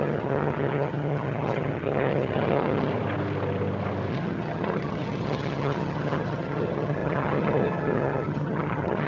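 Twin radial-engine propeller plane flying past overhead with a steady engine drone.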